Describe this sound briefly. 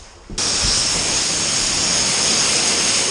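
Telehandler engine running steadily, heard from inside its cab. After a short quiet gap, a pressure washer lance starts spraying water in a loud, even hiss against a tractor tyre.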